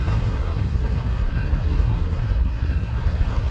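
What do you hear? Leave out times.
Double-stack intermodal freight train rolling past.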